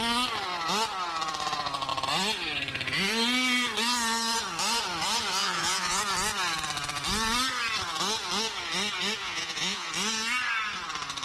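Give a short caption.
Taylor 50cc two-stroke engine of a 1/5-scale Kraken Vekkta RC buggy being driven hard, revving up and dropping back over and over.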